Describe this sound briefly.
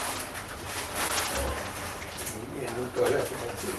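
A bird calling repeatedly, with faint voices in the background.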